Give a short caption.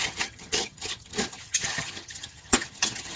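Box cutter slicing along the packing tape on a cardboard box, in short irregular scrapes and clicks.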